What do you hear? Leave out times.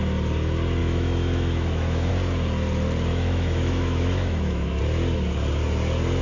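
Off-road buggy engine running under load while driving, its revs rising and falling.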